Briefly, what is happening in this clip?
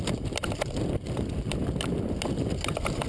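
Mountain bike descending a rough dirt forest trail at speed: a loud, steady rumble from the tyres and frame, with constant rattling, clicks and knocks as the bike hits roots and bumps.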